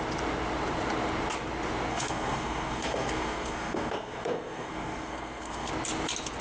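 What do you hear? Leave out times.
Scattered sharp clicks and taps of small hard objects being handled.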